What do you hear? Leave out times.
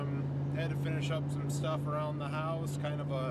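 Steady low drone of a vehicle's engine and road noise heard inside the moving cab, under a man talking.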